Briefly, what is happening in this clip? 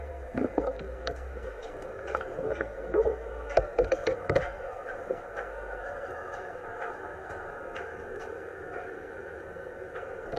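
Underwater noise.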